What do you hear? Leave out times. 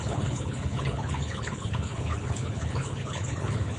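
Aquarium top filter's return water splashing and trickling steadily into the tank, with fine bubbling crackle over a steady low hum.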